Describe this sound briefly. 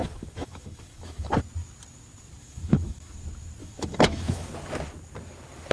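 Hand tools clicking, knocking and clinking against a small screw and a trim cover as the screw is taken out with a Torx driver.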